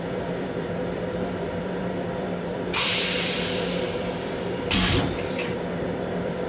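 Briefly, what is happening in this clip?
Railcar toilet flushing.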